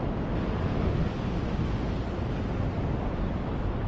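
Ocean surf breaking and washing over a rock ledge, a steady rush of water with wind buffeting the microphone.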